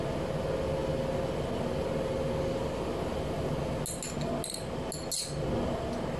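Steady low room hum, with a few faint light clicks about three and a half to five seconds in.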